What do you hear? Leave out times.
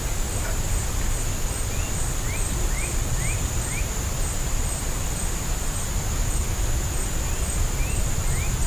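Outdoor ambience: a steady high-pitched insect drone over a low rumble.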